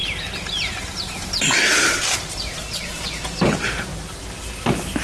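A wrench working a stuck carburetor nut on a small engine: a brief scrape about one and a half seconds in, then two sharp metal clicks a little over a second apart. A bird repeats short falling chirps in the background during the first half.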